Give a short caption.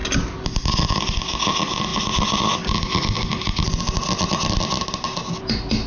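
Rapid metal-on-metal strikes as an old wheel bearing race is driven out of a VW bus front brake drum.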